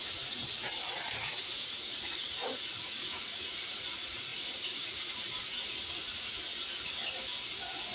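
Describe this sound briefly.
Food frying in a skillet on an electric stove: a steady sizzle.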